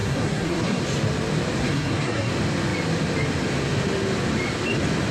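Cabin noise of a LiAZ 6213.21 articulated city bus under way: a steady hum of the diesel drivetrain mixed with road noise, with a few faint short squeaks from the bodywork.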